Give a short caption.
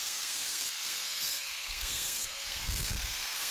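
Electric grinder working steel bracket stock: a steady, loud abrasive hiss over a faint motor whine that wavers slightly in pitch, with a few low thuds as the work is pressed and moved.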